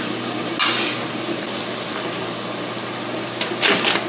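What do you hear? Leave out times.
Baking-soda water boiling in a stainless-steel pot with a pretzel in it, with metal tongs clicking against the pot several times as the pretzel is turned in the water.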